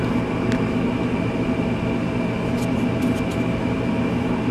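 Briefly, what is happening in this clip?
A steady machine hum carries on throughout, with a few faint scratches and clicks from a fingernail scraping crumbling, degraded plastic residue off a nut driver's handle.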